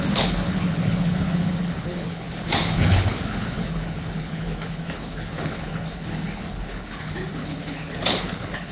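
Small motorcycle engine idling steadily. A few sharp clicks or knocks sound over it: about half a second in, a louder pair with a low thump around two and a half seconds in, and another near the end.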